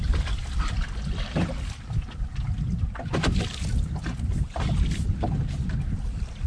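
Wind buffeting the microphone with a steady low rumble, and water splashing against the boat's hull in a few short slaps, clustered about three and a half seconds in.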